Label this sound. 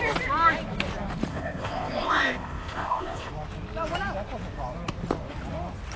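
voices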